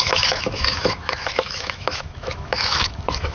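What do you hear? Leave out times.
Metal spoon stirring gram flour and tamarind pulp into a thick batter in a stainless steel bowl, with irregular clicks and scrapes of the spoon against the steel.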